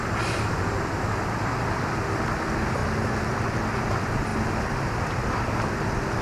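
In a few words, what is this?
traffic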